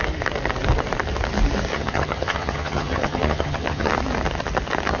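Rain falling: a steady hiss with many irregular drop ticks.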